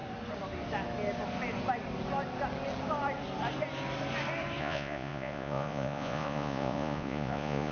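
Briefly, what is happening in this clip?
BMW 3 Series race cars' engines running hard on track, several overlapping engine notes rising and falling as the cars accelerate, brake and pass through the corners.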